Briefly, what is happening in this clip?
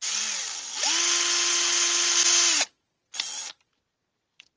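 Electric drill drilling out a rivet post on a die-cast toy car, run in short trigger bursts: the motor whine climbs as each run starts, holds steady, and drops away as it stops.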